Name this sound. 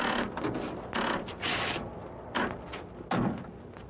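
car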